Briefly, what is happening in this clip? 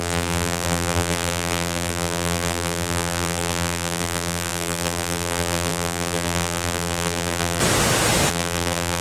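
Big storm waves on Lake Superior breaking continuously, a dense, steady wash of surf that swells slightly now and then.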